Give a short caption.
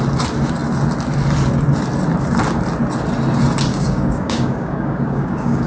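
A flaky, layered paratha being torn apart by hand, its crisp layers giving faint crinkly tearing and crackling with a few sharper crackles scattered through. A faint low steady hum runs underneath.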